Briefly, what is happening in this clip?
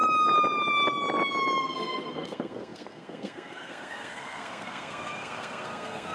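Emergency vehicle sirens from a passing fire engine and ambulance.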